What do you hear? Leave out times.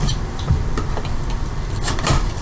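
Small cardboard puck boxes being handled.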